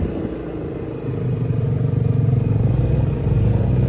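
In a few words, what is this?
motorcycle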